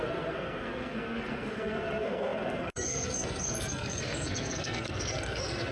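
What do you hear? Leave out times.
Steady, echoing background noise of a large hall, with model trains running on an OO-gauge layout.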